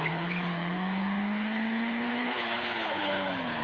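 Small hatchback rally car's engine pulling hard towards the listener, its pitch climbing steadily, then falling away about two and a half seconds in as the car slows for a corner.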